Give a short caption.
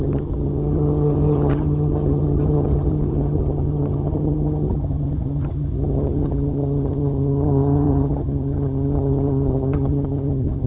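Honda CBX750 cafe racer's inline-four engine running at a steady cruising pitch on the move, the note stepping up and down several times as the revs change.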